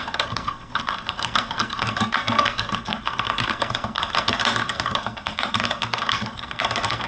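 Fast, continuous typing on a mechanical keyboard with tactile Gateron Brown switches and round typewriter-style keycaps: a dense, uneven run of key clicks.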